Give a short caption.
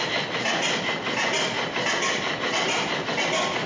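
Patent model of a Snow-style tandem double-acting gas engine running.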